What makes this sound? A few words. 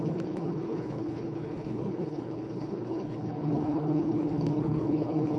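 bees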